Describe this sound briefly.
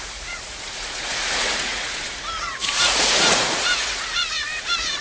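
Surf washing over rocks, swelling and falling back as waves break, with birds calling repeatedly in short cries that bend up and down in pitch.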